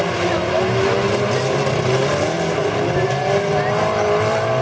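Several stock-car racing engines running hard together, their notes rising and falling over one another in a steady din.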